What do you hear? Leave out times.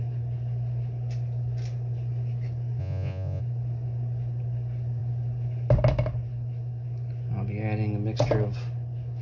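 Rocks of iron-stained quartz and chert clicking against each other as they are picked through by hand.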